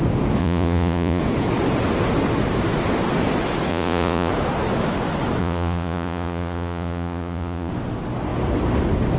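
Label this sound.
ocean surf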